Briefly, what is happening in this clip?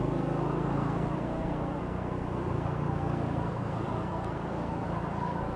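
Honda Wave 125 motorcycle's single-cylinder four-stroke engine running steadily while riding through town traffic.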